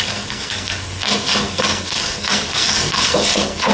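One-handed rocker knife cutting through a red onion on a wooden cutting board: about a dozen irregular, crisp crunches of the blade through the onion and against the board.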